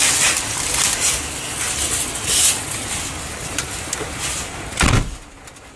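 Handling and rustling noises, then a van door slammed shut about four and a half seconds in, the loudest sound; after the slam the outside noise is muffled.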